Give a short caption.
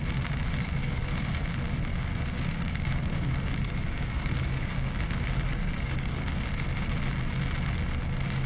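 A car driving on a wet road, heard from inside the cabin: a steady drone of engine and tyre noise.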